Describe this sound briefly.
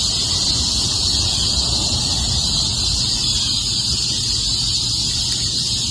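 Steady insect chorus, an even high-pitched buzz that does not change, over a faint low rumble.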